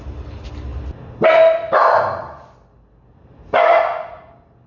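Japanese Spitz barking: two sharp barks in quick succession about one and a half seconds in, then one more a couple of seconds later, each trailing off briefly.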